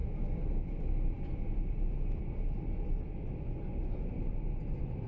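Passenger train running, heard from inside the carriage: a steady low rumble with a constant higher hiss over it.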